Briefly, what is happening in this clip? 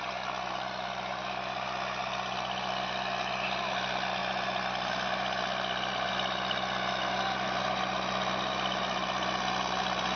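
Farmtrac tractor engine running under load, pulling a disc harrow through ploughed soil.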